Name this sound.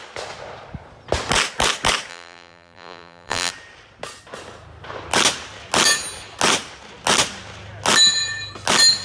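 gunshots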